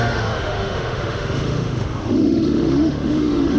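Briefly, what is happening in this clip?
Dirt bike engine running close to the microphone while riding a dirt track, its pitch rising and falling repeatedly as the throttle is opened and closed.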